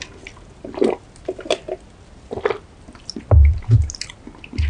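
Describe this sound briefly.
Close-miked eating sounds: chewing and biting on a cheeseburger and chicken nuggets, heard as scattered short clicks and soft thumps.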